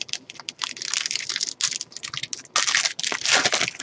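Plastic wrapper of a hockey trading-card pack being torn open and crinkled by hand, a dense crackling that is loudest about three seconds in.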